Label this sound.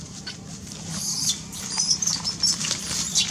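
monkey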